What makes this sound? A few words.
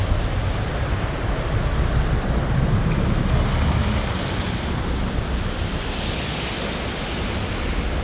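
wind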